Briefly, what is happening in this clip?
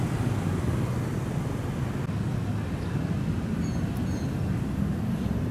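Street traffic: vehicle engines running with a steady low rumble.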